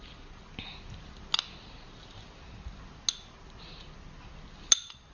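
A few sharp clinks of a metal spoon against a serving bowl and plate as chutney is spooned out, the loudest near the end.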